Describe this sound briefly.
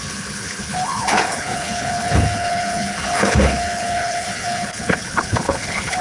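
Tap water running and splashing as food is rinsed by hand in a plastic basin and colander, with knocks and splashes from the handling.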